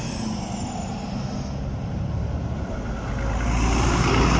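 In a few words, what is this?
bus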